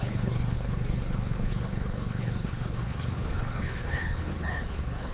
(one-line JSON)
{"title": "Jialan, Jinfeng Township, Taitung County - In the streets of the tribe", "date": "2018-04-03 16:12:00", "description": "In the streets of the tribe, Traffic sound, Dog barking, Bird cry", "latitude": "22.59", "longitude": "120.96", "altitude": "84", "timezone": "Asia/Taipei"}